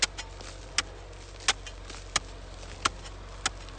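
Regular sharp knocks, about three every two seconds, over a steady low hum.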